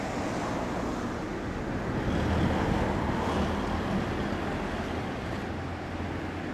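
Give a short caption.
1999 Yamaha XJR400's air-cooled inline-four running through an aftermarket titanium 4-into-1 exhaust.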